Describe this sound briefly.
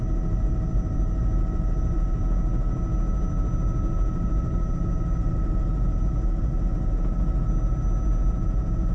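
Helicopter in steady flight: a loud, even drone of engine and rotor, with steady whining tones over it.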